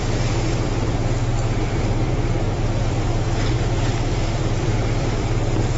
Sound effects > Human sounds and actions
I run my fingers through my long hair to get that petting sound